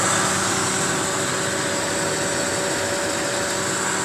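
Kia Pride's four-cylinder engine idling steadily on a small motorcycle carburetor, with the air conditioning switched on.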